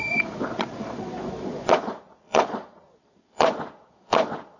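A shot timer's start beep, then a semi-automatic pistol fired one-handed (strong hand only): four shots in two pairs, each pair about two-thirds of a second apart, every shot with a short echo.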